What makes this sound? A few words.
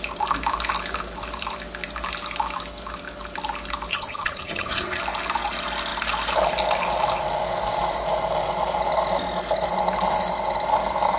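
coffee maker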